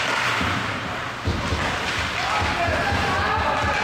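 Ice hockey play in a rink: two sharp cracks of a stick or puck against the boards or glass at the start, then a run of dull low thumps, with voices calling out over them.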